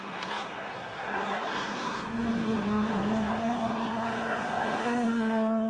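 Rally car engines running hard at high revs as the cars drive the stage on a tarmac road. The engine note slides up and down early on, then holds a mostly steady pitch, with a few short hissing bursts over it.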